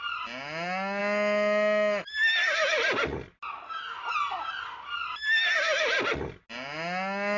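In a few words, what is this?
cow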